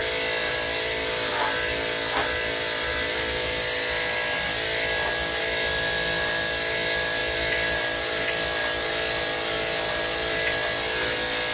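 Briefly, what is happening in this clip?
Corded electric dog grooming clippers running steadily as they clip through a dog's coat.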